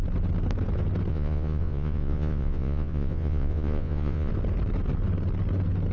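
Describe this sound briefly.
Harley-Davidson Low Rider S's Milwaukee-Eight 117 V-twin, breathing through Cobra RPT slip-on mufflers, running loud and steady with an even low drone that holds one pitch.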